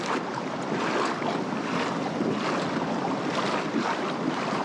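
Water rushing and splashing along a kayak's hull as it moves over the sea, with wind buffeting the microphone. It is a steady, uneven wash of noise with no motor note.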